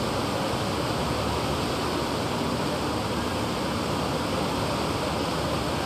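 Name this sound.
wave machine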